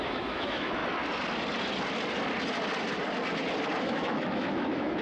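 Jet noise from Red Arrows BAE Hawk T1 aircraft making a pass, a loud steady rush that swells in at the start and holds. Its pitch sinks slightly near the end as the aircraft go by.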